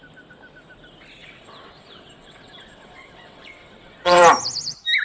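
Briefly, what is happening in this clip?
A series of animal calls.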